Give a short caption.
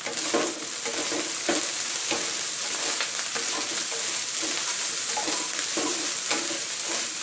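Shrimp fried rice sizzling in a wok while a wooden spatula stirs and tosses it.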